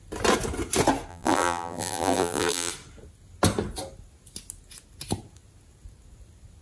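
Glossy slime crackling and clicking as it is worked by hand: a dense run of sticky crackles for a couple of seconds, then a few separate clicks.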